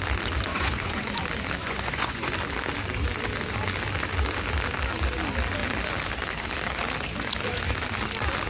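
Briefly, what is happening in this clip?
Steady rain falling on wet paving and foliage, with scattered single drops ticking close by and a low rumble underneath.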